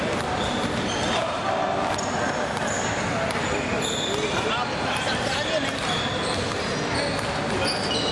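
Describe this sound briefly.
Basketball being dribbled and bounced on a hardwood gym court, with short high squeaks of sneakers and players' voices calling out, all echoing in a large hall.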